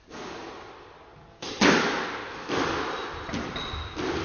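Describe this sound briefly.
Squash ball smacked by rackets and striking the court walls and floor during a rally, about ten sharp hits, each ringing in the enclosed court.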